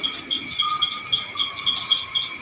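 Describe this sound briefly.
Night chorus of crickets and other insects: several steady high-pitched trills layered together, one of them pulsing rapidly and evenly.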